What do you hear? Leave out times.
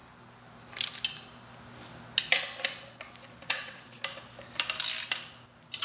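Socket ratchet tightening the bolts that hold the motor to the pump's seal plate: short runs of ratchet clicks and metal clinks, about ten bursts with pauses between.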